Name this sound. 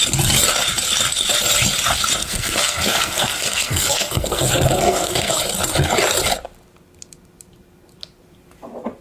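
whisk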